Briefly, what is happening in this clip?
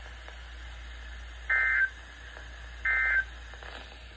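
Weather radio hissing.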